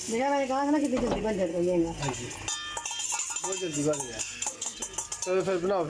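Long wordless vocal sounds that bend up and down in pitch, heard three times. About two and a half seconds in, a steel mixing bowl clinks against a frying pan and rings briefly.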